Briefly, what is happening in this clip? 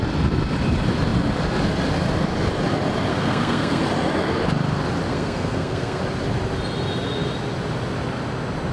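Riding a motorbike in city traffic: a heavy, fluttering low rumble of wind on the microphone and engine noise.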